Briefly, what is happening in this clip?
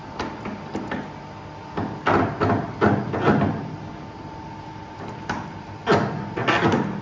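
Irregular sharp knocks and clatters in three bunches.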